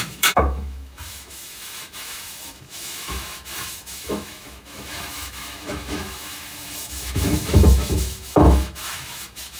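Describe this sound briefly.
A terry-cloth rag rubbing and wiping over metal motorcycle parts in irregular strokes, with scattered clicks and knocks as the parts are handled.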